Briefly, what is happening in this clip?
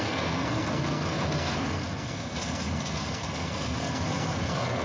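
Drag-racing cars launching at full throttle.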